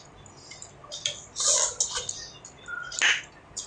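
Eating noises of two people biting and chewing juicy pineapple and peeled lemon pieces: scattered small wet clicks, with one sharp click about two and a half seconds in.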